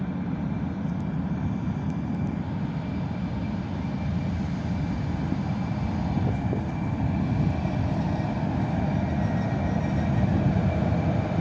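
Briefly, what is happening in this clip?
DS3 electric locomotive hauling a passenger train, rolling slowly in toward the platform, its low rumble growing steadily louder as it nears.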